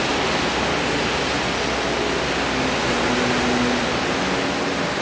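A steady, even rushing hiss that runs unchanged with no breaks: a constant background noise bed.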